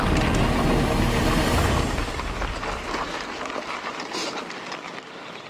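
A loud, steady rushing noise that fades away gradually over the second half.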